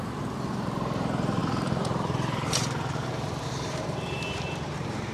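Road traffic: a motor vehicle's engine runs close by, swelling over the first two seconds and then easing. There is a sharp short hiss nearly three seconds in and a brief high beep a little after four seconds.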